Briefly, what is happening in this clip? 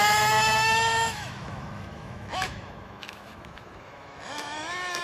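Losi 8IGHT nitro buggy's two-stroke glow engine, geared with a 14-tooth clutch bell, idling with short throttle blips.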